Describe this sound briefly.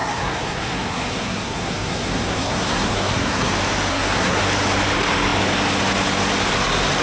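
A lorry drives past on wet road.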